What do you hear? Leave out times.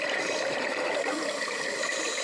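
Scuba diver breathing through a regulator underwater.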